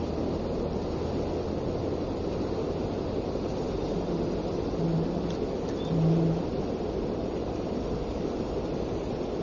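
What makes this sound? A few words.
ambient noise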